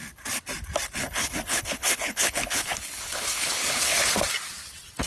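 Hand pruning saw cutting through a live cherry limb in quick back-and-forth strokes, the rasp getting denser and louder. About four seconds in there is a sharp crack as the partly cut limb gives way and breaks off, the relief cut that takes the branch's weight off before the final clean cut.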